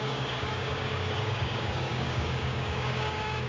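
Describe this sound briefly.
Combine harvester engines running steadily, with a deep, even hum.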